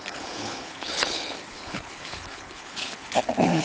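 A dog moving about close by, with scattered clicks and scuffs, then a short pitched vocal sound from the dog near the end, the loudest part.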